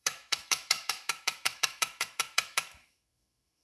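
A quick, even run of about fourteen sharp, ringing clicks, about five a second, that stops abruptly about three seconds in.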